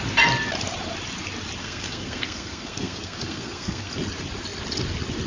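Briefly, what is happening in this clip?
Tofu frying in hot oil in a pan over a wood fire: a steady sizzle with scattered small pops.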